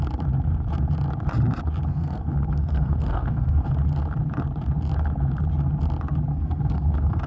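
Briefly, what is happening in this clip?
Steady riding noise from a road bike rolling on asphalt, picked up by a camera mounted by the front wheel: a loud low rumble of wind on the microphone and tyre on the road, with small ticks and rattles throughout.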